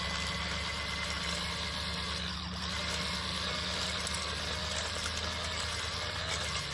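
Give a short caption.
Ukoke cordless electric garden tiller running with its tines churning through soil: a steady motor whine that wavers in pitch as the tines bite into the dirt, with occasional clicks.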